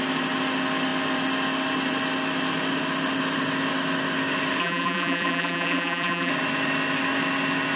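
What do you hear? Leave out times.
Electric countertop blender running, described as "so noisy", as it purées chunks of watermelon, banana, pawpaw and avocado with water into juice.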